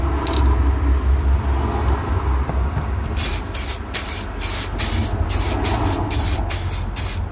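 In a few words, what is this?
heat gun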